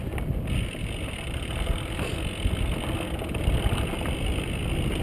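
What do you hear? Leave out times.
Mountain bike rolling fast down dry dirt singletrack: steady wind rumble on the microphone and tyre noise over the dirt, with frequent small clicks and rattles from the bike over bumps.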